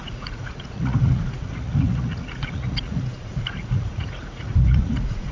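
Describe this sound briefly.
Water lapping and sloshing against the bow of a kayak under way, with scattered small splashes and drips.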